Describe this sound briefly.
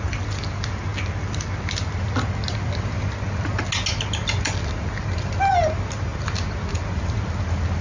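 Scattered light clicks and taps over a low steady hum.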